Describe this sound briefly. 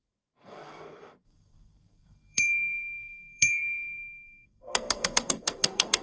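Small magnetic balls clicking and snapping together as strips and blocks are pressed into place, with short sliding and scraping sounds between the clicks.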